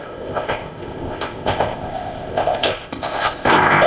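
Skateboard on rough concrete paving: a series of sharp clacks and knocks from the board, then loud wheel roll that starts about three and a half seconds in.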